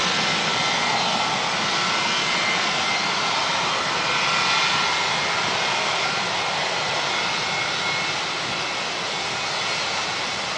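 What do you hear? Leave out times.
Dassault Falcon 2000 business jet's twin turbofan engines running with a steady whine and a few high tones.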